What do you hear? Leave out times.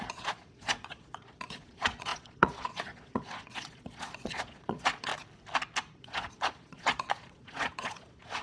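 Wooden pestle pounding shredded green papaya salad in a clay mortar while a spoon turns it over.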